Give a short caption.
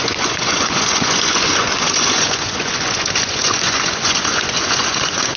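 Low, uneven rustling and crinkling of a jacket's fabric rubbing against the microphone, swelling a couple of times, with a few short spoken words between.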